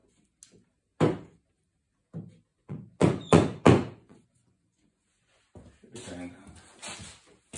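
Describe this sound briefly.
Sharp knocks on a wooden chair frame as the back rail of an oak chair is tapped and pressed down onto its freshly glued spindles, in short clusters, the loudest a quick run of about five knocks late on, with softer rubbing and handling between. The rail is not seating fully: the glue is starting to dry.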